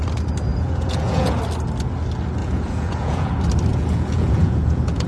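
Inside a moving car's cabin: a steady low rumble of engine and road noise while driving.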